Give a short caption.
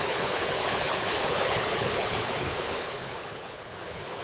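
Sea surf.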